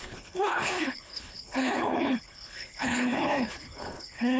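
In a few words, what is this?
human voice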